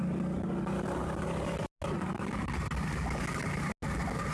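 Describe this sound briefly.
Car engine running steadily at highway speed, heard from inside the cabin along with road noise.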